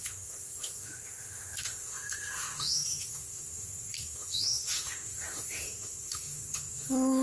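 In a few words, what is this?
bird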